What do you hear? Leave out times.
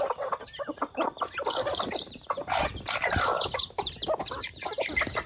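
A flock of chickens, roosters, hens and chicks, clucking and calling while they forage, in many short irregular calls.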